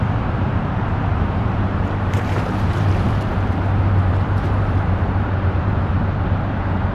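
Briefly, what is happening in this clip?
Churning, rushing water of a large cruise ship's wake as the ship runs at speed, mixed with wind on the microphone and a steady low hum from the ship.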